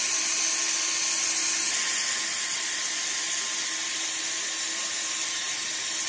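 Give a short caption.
Angle grinder grinding the teeth of a differential pinion gear being restored: a steady high motor whine over a grinding hiss.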